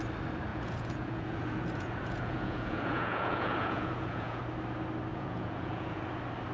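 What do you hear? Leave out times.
Aircraft engines running with a steady hum.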